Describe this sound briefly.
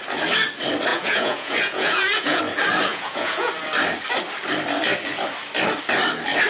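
Domestic pigs at feeding time.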